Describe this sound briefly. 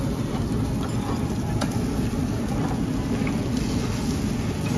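Steady low restaurant background noise, a hum like ventilation, with a few light clicks of tableware on the table.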